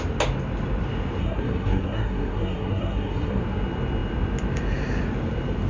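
Steady low rumble of background noise, with a couple of sharp clicks in the first half-second and a few faint ticks later on.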